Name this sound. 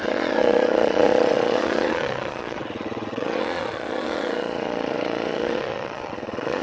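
motorcycle engine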